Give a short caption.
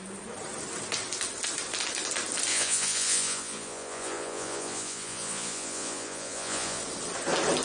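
Water from a garden hose spraying and splattering onto plastic car floor mats, the spray rising and falling in strength.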